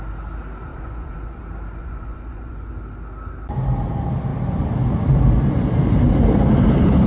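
Tsukuba Express electric train faintly approaching with a low rumble; after an abrupt cut about three and a half seconds in, another Tsukuba Express train pulls into a station platform, its rumble growing steadily louder.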